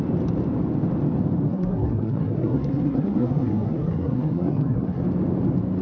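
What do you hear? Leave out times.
A car driving at a steady pace, heard from inside the cabin: a steady engine hum over road noise.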